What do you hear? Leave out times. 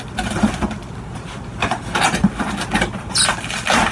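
Cardboard shipping box being opened and handled: irregular scrapes, rustles and sharp taps.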